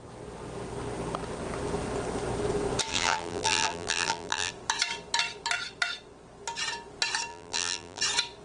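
A steady hiss that swells over the first three seconds, then a metal spoon scraping thick vanilla pudding out of a stainless steel saucepan into a plastic bowl, about three scrapes a second, each with a short ring from the pan.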